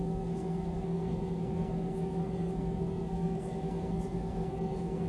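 Steady cabin noise of an Airbus A320-214 taxiing on idle power: the hum of its CFM56-5B engines, with a few steady tones over a low rumble.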